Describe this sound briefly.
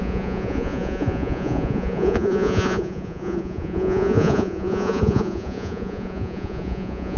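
Funco FD9 sand car's twin-turbo LS V8 engine revving hard as the car accelerates across the sand, its pitch climbing and falling again and again as it pulls through the gears.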